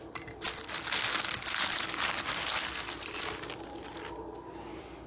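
Clear plastic zip-top bag of costume jewelry crinkling as hands rummage inside it. It is loudest in the middle and dies away about four seconds in.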